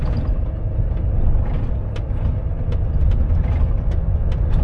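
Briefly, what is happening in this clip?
Volvo FH truck on the move: its diesel engine runs low and steady under road noise, with scattered clicks and knocks.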